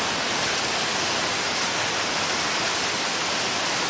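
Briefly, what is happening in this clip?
Steady rain falling on wet ground and puddles, an even hiss, with a few faint ticks.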